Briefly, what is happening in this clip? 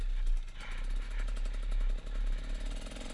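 Dirt bike engine being ridden hard on a motocross track, revving up and down as it goes through the gears, with wind rumbling on a helmet-mounted microphone.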